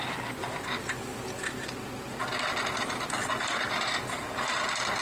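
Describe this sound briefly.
A small motor whirring in three short spurts.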